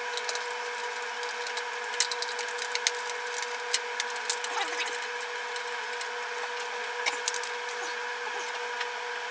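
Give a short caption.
Hand screwdriver working screws out of a gas water heater's metal burner access cover: scattered small metal clicks and taps over a steady hum.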